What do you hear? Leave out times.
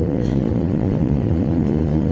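Jet airliner cabin noise beside the engine during descent: a steady, dense rush of engine and airflow noise with a low steady hum.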